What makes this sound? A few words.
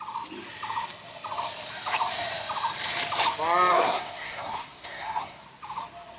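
bird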